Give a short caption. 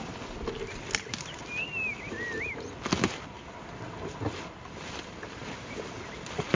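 Elephant feeding close by: a few sharp snaps and cracks of vegetation being broken and torn, over soft rustling.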